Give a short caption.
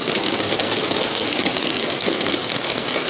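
Electric model train running on its track, with the motor and wheels rolling on the rails of the Rivarossi 2-6-6-6 locomotive and its wagons.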